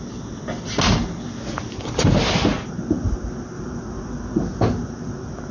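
A few knocks and bumps: one sharp knock about half a second in, the loudest, a longer rough bump a second later, and a fainter knock near the end.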